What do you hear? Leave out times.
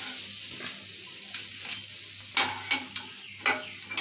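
Besan pakoras sizzling softly in hot oil.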